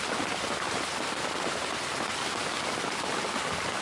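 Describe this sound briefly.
Steady rain falling.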